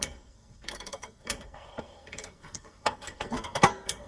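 Socket wrench ratchet clicking in irregular runs on a riding mower's blade bolt, with one louder click near the end.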